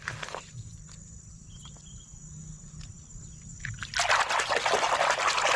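A brief scrape of a hand in wet gravel. Then, from about three and a half seconds in, a loud splashing and sloshing of shallow stream water as a hand swishes a plastic toy animal to wash it; the splashing stops just before the end.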